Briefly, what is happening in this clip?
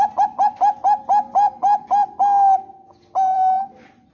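Zebra dove (Thai 'perkutut bangkok') singing.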